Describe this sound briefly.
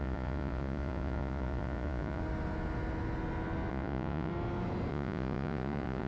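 2009 Honda CBR600RR's inline-four engine running at speed under heavy wind rush on the helmet-mounted microphone.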